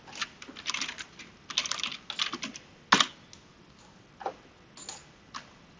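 Typing on a computer keyboard: a quick run of keystrokes, one louder keystroke just after two and a half seconds in, then a few scattered clicks.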